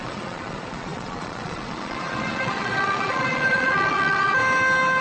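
Police car's two-tone siren alternating between a high and a low note, growing louder as it approaches, over steady motorway traffic noise. It is faint at first and becomes loud from about two seconds in.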